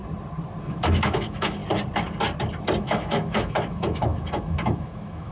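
A run of about fifteen sharp knocks or clacks, a few a second, starting a little under a second in and stopping shortly before the end, the first the loudest; a faint low hum of traffic goes on underneath.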